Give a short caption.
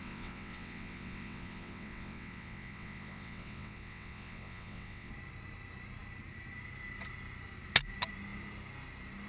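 Can-Am Outlander ATV engine running under a rider, its pitch rising and falling in slow swells as the throttle changes, with a steady high whine over it. Three sharp knocks stand out.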